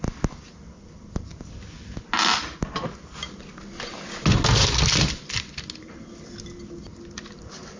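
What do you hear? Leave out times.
Kitchen handling sounds: a glass bowl and a metal sheet pan knocking and clinking while battered cauliflower florets are set on the parchment-lined pan.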